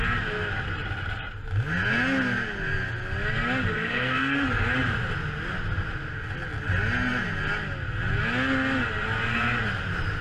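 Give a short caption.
Snowmobile engine at racing speed, heard from the rider's helmet, revving up and falling back again and again as the throttle is worked, over a steady hiss of wind and track noise.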